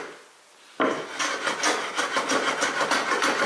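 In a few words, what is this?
hand sanding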